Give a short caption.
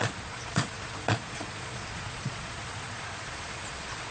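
Cleaver chopping through a large fish on a wooden chopping block.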